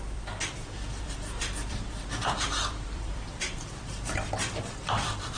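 Kitchen knife dicing a tomato on a wooden cutting board: irregular taps of the blade on the board with soft slicing scrapes, the loudest about halfway through and near the end.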